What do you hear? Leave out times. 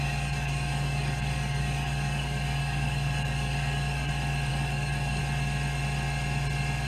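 Rodime RO252 10 MB MFM hard disk drive running: a steady whir and hum from its 3600 RPM spindle, with the band-driven stepper actuator moving the heads during a seek test.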